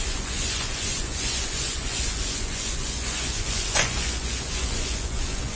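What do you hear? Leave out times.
Felt chalkboard duster wiping a chalkboard in repeated rubbing strokes.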